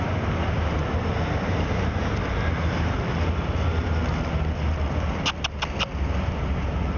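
Steady low rumble of city traffic, with a quick run of four sharp clicks about five seconds in.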